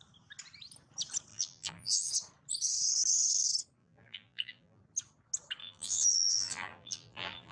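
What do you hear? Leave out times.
Baby macaque crying: a rapid run of short, high-pitched rising squeaks broken by several louder, longer screams. These are the distress calls of a trapped infant.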